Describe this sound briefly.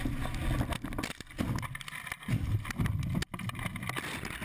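Engine and road or wind noise inside a moving car.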